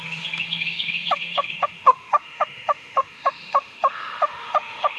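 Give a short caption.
Wild turkey gobbling over and over, loud, in runs of rapid rattling notes.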